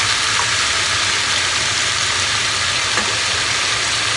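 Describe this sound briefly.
Marinated chicken pieces sizzling in hot sunflower oil in a stainless steel pan, a steady frying hiss. Scattered short clicks of metal tongs against the pan as the pieces are turned.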